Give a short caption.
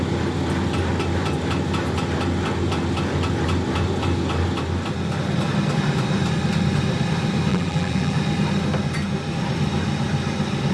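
A few sharp, ringing clanks of steel as a wheel rim is handled into a rim-rolling machine.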